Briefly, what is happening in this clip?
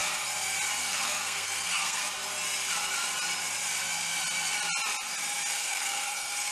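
Milwaukee 2782-20 dry-cut metal-cutting circular saw running loud as it cuts through a sheet-steel panel, its whine wavering in pitch with the load.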